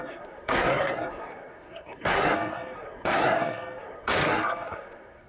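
Gunshots from a long gun: four shots spaced roughly a second apart, each with a long echo fading out behind it, and the tail of an earlier shot dying away at the start.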